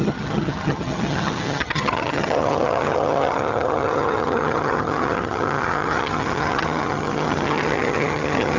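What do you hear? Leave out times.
Skateboard wheels rolling on asphalt, a steady rumble.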